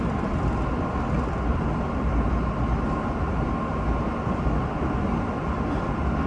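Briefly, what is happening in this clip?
MBTA Red Line subway train running at speed through a tunnel, heard from inside the car.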